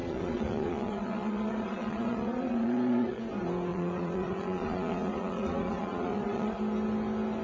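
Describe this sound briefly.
Rally car engine heard from inside the cabin, pulling hard with the revs climbing.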